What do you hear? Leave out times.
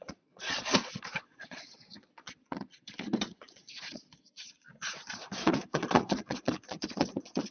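Cardboard case being opened by hand: a quick, irregular run of rasps and scrapes as the flaps are pulled open and the boxes inside are slid out against the cardboard.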